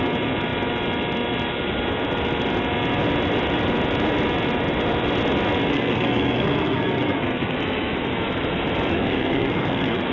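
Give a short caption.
Motor and propeller of a scratch-built Depron foam RC UAV in flight, recorded from its onboard camera: a steady whine under a loud rush of air.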